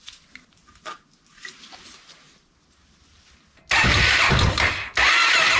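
A few faint clicks, then the Honda XR650L's single-cylinder four-stroke engine starts about four seconds in. It dips briefly about a second later, then picks up again and runs with an even, rapid beat.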